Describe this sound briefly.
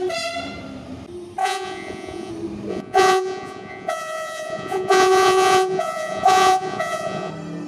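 Electric RER train horn sounding again and again: about a dozen short toots, some dropping between two pitches.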